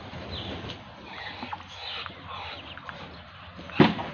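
Muscovy ducklings peeping: many short, high, falling chirps overlapping while they peck at feed in a trough, over a soft rustling. A single sharp knock comes about three and a half seconds in.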